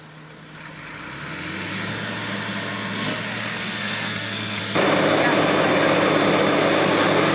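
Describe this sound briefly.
Diesel engines of Volvo wheeled excavators running steadily.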